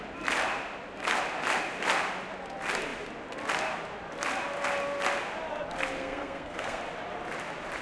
11 setembre 2021 drama in inde independencia visca la terra lliure els segadors
segadors, inde, visca, terra, els, 11, lliure, setembre, independencia, la, 2021